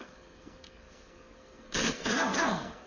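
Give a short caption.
Pneumatic wrench driven in two short bursts, each whir falling in pitch as the tool spins down, as bolts are taken off an engine being dismantled. Before that, a few faint clicks of tools.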